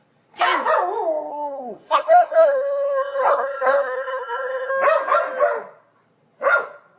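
Dog howling during rough play: a first howl sliding down in pitch, then one long, steady howl of about three seconds that trails away, followed by two short barks near the end.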